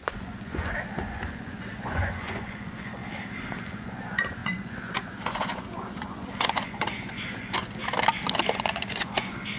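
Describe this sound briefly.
A lid being pried and peeled off a small food cup by hand.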